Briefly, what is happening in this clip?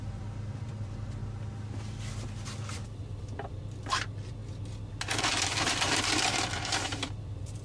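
Steady low hum inside a van.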